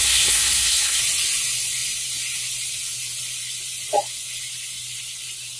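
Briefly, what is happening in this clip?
Sugar syrup poured into semolina roasted in hot ghee, hissing and sizzling loudly as it hits the pan.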